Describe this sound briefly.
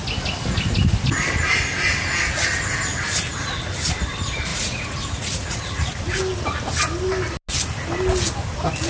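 Birds calling outdoors: scattered high chirps with light clicks.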